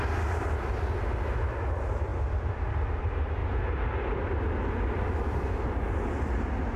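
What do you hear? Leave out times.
Jet engines of an Airbus A380 airliner running with a steady, loud low rumble and a broad roar above it.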